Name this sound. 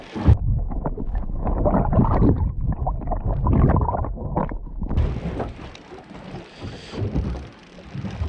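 boat water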